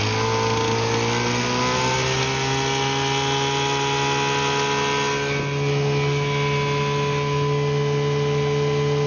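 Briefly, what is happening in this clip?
6 hp Evinrude outboard motor opened up to full throttle.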